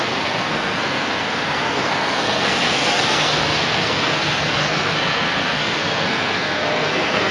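A loud, steady rushing noise with no distinct events.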